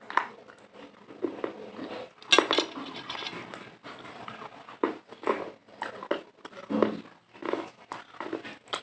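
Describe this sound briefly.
Close-miked crunching and chewing of a hard white solid, bitten off in pieces: irregular sharp cracks and crackles with short pauses between bites.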